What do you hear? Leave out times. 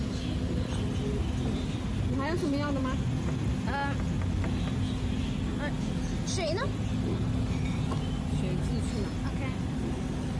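Steady low rumble of road traffic, with snatches of indistinct chatter from people nearby a few times.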